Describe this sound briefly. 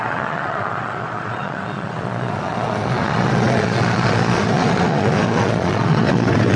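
A motorcycle passing by on the road.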